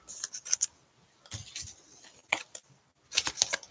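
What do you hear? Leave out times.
Trading cards being slid into rigid plastic toploaders: short scrapes and clicks of card and plastic, in irregular bunches with brief pauses between them.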